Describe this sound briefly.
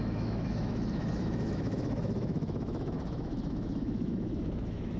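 Military transport helicopter running close by on the ground, its rotor and turbines making a loud, steady din with a rapid thudding pulse.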